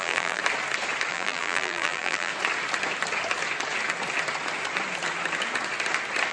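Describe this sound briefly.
A large audience applauding a solo piano recital: many hands clapping in a dense, steady patter that does not let up.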